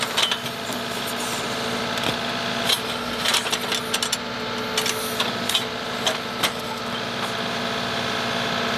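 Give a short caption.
John Deere 2038R compact tractor's three-cylinder diesel running steadily under backhoe work, while the ripper tooth tears at a stump. Frequent sharp cracks and snaps come through over the engine as solid, live roots rip and break.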